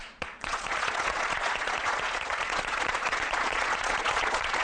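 Studio audience applauding: a few separate claps at first, then steady applause from about half a second in.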